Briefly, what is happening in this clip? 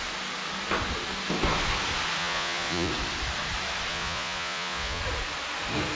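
Shower water running steadily, hissing on a tiled bathroom floor.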